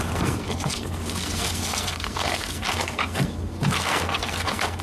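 Rustling and crinkling of something being handled, in irregular strokes with a few small knocks between them.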